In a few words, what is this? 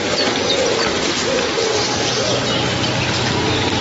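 bird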